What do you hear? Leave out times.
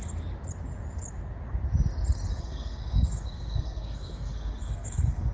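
A brood of ducklings peeping: a near-continuous stream of short, high peeps over a steady low rumble.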